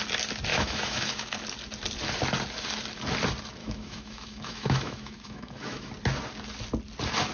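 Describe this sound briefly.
Plastic bubble wrap crinkling as it is handled, pulled and torn open by hand, with many sharp crackles throughout.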